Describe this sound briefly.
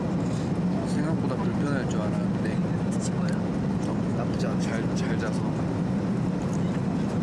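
Airliner cabin noise in flight: a loud, steady, unbroken low drone from the aircraft, with voices talking over it.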